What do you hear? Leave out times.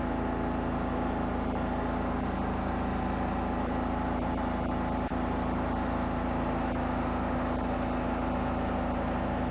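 A machine's engine or motor running steadily at constant speed: a loud, even hum with several steady tones that does not change.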